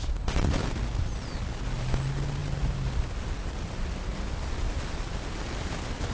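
Wind buffeting the camera's microphone, a steady blustery rush heavy in the bass, with a louder thump about half a second in.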